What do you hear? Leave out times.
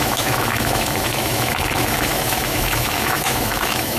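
A pot of doenjang stew bubbling at a boil.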